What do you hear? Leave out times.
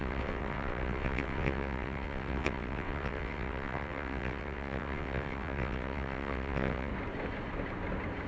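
Steady running noise heard inside the cab of a class 731 diesel locomotive on the move, with a few short sharp clicks scattered through it.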